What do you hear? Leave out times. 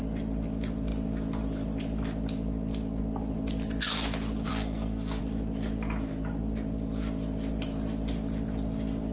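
A person eating rice and curry by hand: soft squishing of food mixed on the plate and chewing.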